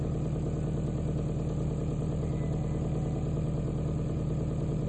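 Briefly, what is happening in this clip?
Nissan Atlas (Isuzu Elf) car carrier's 4HJ1 four-cylinder diesel running steadily at idle, driving the PTO hydraulics as the loaded deck slides back and tilts down.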